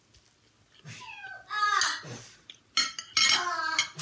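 Metal spoon and fork clinking and scraping on a ceramic plate, with two high cries falling in pitch, one about a second in and a louder one near the end.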